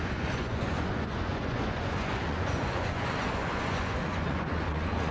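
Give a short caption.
Loaded coal train's steel-bodied hopper wagons rolling past on steel rails: a steady, unbroken noise of wheels on track that holds an even level throughout.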